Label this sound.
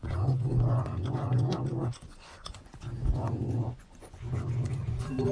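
cat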